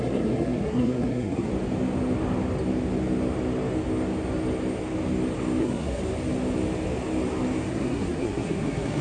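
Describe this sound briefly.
Boeing 747's four jet engines on landing approach.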